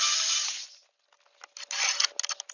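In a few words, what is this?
power tool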